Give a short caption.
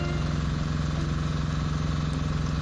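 Small boat engine idling steadily, an even low hum that does not change in pitch or level.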